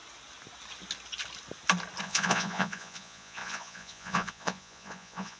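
Water splashing and slapping as catfish thrash in a shallow stream pool while being grabbed by hand and dropped into a plastic jerrycan. A cluster of loud, irregular splashes comes about one and a half seconds in, followed by scattered smaller ones.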